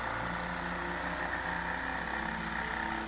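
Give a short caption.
Jigsaw running and cutting through plywood.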